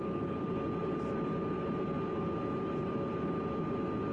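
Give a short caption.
Steady cabin noise of a Bombardier CRJ-200 regional jet in flight: a loud, even rush of airflow and engine noise from its rear-mounted GE CF34 turbofans, with a steady high whine.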